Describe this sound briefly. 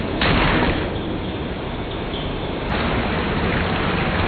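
Water running into a stainless-steel basin and splashing as cut pieces of snakehead fish are washed in it.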